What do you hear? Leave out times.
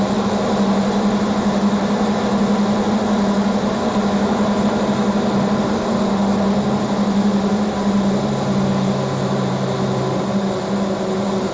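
Steady engine drone and road noise of a vehicle driving through a road tunnel, with a constant low hum running under the noise.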